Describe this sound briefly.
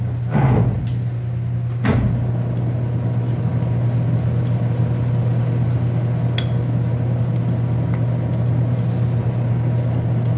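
Metal lathe running slowly with a steady motor hum while a hand die in a die stock cuts an 8 TPI thread on a 1-inch steel bar.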